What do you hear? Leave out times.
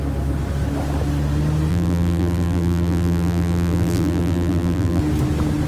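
125 hp outboard jet motor on a flat-bottom riveted aluminium boat, running under power and heard from on board.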